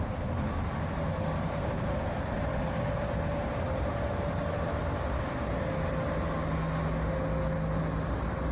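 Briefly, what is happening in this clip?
ČD class 150 electric locomotive running light and approaching at low speed; its steady running hum with a held whine grows louder throughout as it draws near.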